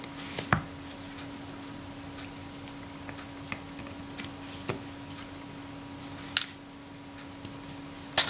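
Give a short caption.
Scattered small metallic clicks and clinks from a jeweller's screwdriver working the screws of a Synchro-Compur camera shutter's retard gear train, with tiny parts and tools being handled and set down. A faint steady hum runs underneath.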